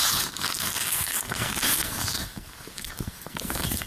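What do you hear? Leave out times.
Tent fabric flapping and crinkling as gusty desert wind tugs and shakes the tent, in irregular bursts.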